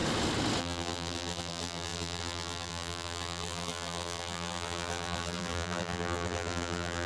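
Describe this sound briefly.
Several vintage tractors, red Massey Fergusons and a grey Ferguson, drive past one after another with their engines running; the steady low engine note shifts a few times as one tractor goes by and the next comes up.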